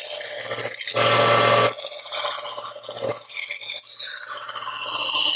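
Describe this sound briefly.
Bandsaw running and cutting through thin plywood, the blade working in along marked lines, backing out and turning through a curve.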